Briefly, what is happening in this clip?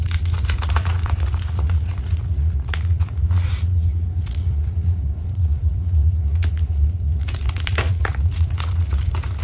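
A block of magnesium gym chalk coated in holi powder and glitter being crushed and crumbled by hand: crunching and powdery crumbling in separate bursts. A steady low rumble runs under it.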